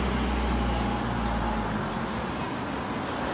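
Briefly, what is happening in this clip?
City street traffic noise.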